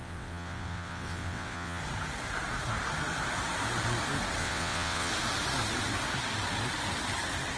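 A van driving past on the street, its engine and tyre noise swelling to a peak about halfway through and then fading.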